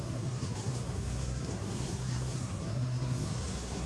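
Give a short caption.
Lifeboat's engine running steadily under way, a low even drone, with water rushing past the hull and wind. Now and then there is a short, louder hiss of spray.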